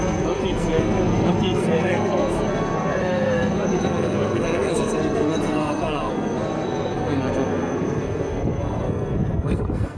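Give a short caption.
Firefighting helicopter flying nearby: a steady, loud rotor and engine noise with no letup.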